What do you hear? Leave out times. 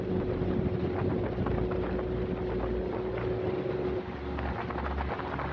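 Motorboat engine running with a steady hum while wind buffets the microphone.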